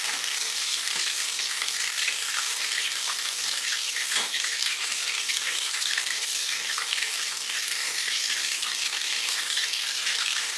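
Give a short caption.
Chicken fritters frying in hot oil in a stainless steel pan: a steady sizzle and crackle, with a few faint clicks.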